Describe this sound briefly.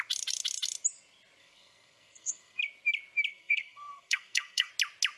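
Thrush nightingale singing.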